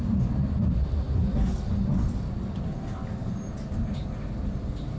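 Tram running: a low rumble that surges and pulses for the first two seconds or so, then settles to a softer, steady rumble.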